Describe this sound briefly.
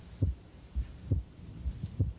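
A man's heart sounds picked up at the fourth left sternal border, beating steadily about seventy times a minute.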